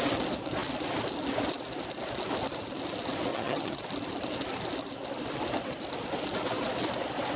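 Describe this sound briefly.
Steady wind and road noise from a vehicle on the move.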